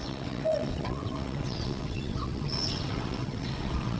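A monkey's single short squeak about a second in, over a steady outdoor background with faint bird chirps.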